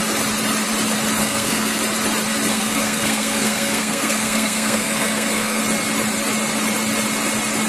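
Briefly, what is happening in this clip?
Hanabishi stand mixer with a wire whisk: a couple of knocks as it is set up.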